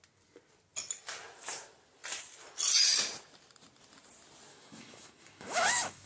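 Clattering and crunching of debris, in irregular short bursts, loudest about two and a half seconds in, with another sharp clatter near the end.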